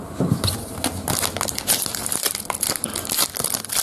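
Foil wrapper of a trading card pack crinkling and tearing as it is opened by hand: a dense run of sharp crackles starting about half a second in.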